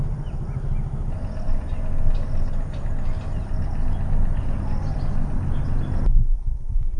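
Footsteps on a dirt path over a low rumble, with birds chirping faintly; the background changes suddenly near the end.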